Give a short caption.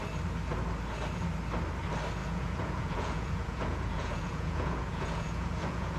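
Tractor engine running steadily at a constant speed, with scattered rattles and knocks over it.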